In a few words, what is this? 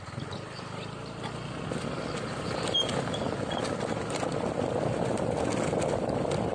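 vehicle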